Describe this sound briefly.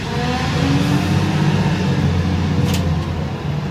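Garbage truck engine pulling away.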